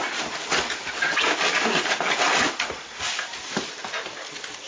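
Shetland sheepdogs moving and jostling about, with scuffling noises and one sharp, sudden sound about one and a half seconds in. The noises die down after about three seconds.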